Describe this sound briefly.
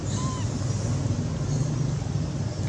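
Steady low background rumble.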